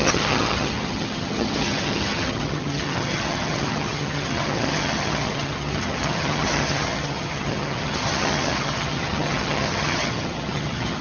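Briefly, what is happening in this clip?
Wind-driven waves splashing and breaking on a lake shore.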